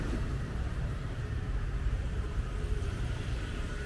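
A pickup truck driving slowly past close by, its engine running with a low, steady rumble that is loudest at first and eases off after about a second. A motorbike rides along the same lane.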